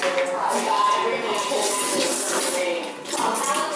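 People eating noodles from bowls: utensils clicking against the dishes, with low mumbled voices and reactions to the spicy food.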